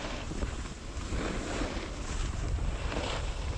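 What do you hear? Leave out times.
Wind buffeting the microphone while riding down a piste.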